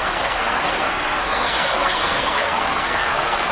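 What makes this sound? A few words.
stream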